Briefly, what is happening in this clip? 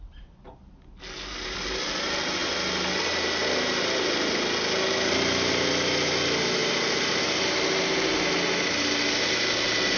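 A 24-volt cordless drill boring through the truck's body panel with a larger bit, running steadily under load.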